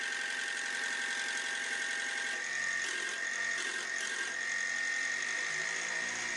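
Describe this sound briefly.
Diesel injection pump test bench driving a distributor-type injection pump: a steady machine whine.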